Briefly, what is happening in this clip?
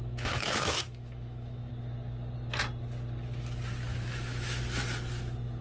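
Georgia-Pacific enMotion touchless paper towel dispenser.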